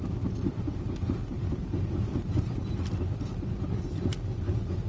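Steady low rumble of a moving vehicle heard from inside, with a few faint ticks.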